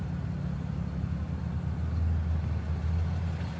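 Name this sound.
diesel engine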